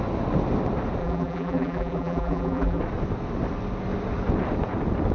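Wind buffeting the microphone on a moving motorized outrigger boat (bangka), over the steady drone of its engine and the rush of water spraying along the outrigger.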